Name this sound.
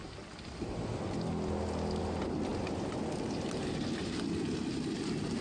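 frying food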